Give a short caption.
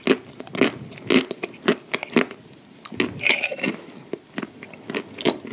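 Close-miked chewing of a thick cream with crunchy nut crumbs in it, with sticky mouth clicks and crackles.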